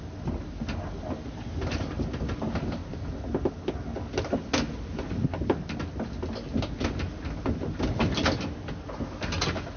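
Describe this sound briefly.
Traction elevator car travelling in its shaft: a steady low rumble with frequent small clicks and rattles from the cab and its hinged car gate panels.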